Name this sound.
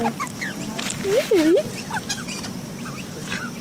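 magpie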